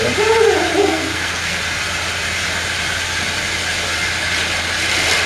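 Battery-powered Fisher-Price TrackMaster toy engines running steadily around plastic track. A short voice-like sound comes in the first second.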